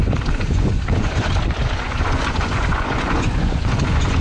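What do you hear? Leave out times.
Wind buffeting the microphone over the rush of mountain-bike tyres rolling on a dirt and gravel trail at speed, with short rattles and knocks as the bike goes over bumps.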